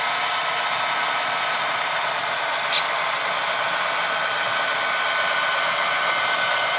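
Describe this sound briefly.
Sound-equipped model diesel locomotives: a steady, slightly tinny engine drone through small onboard speakers, growing louder as the train approaches.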